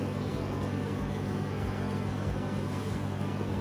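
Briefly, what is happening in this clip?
Steady low mechanical hum made of several held tones.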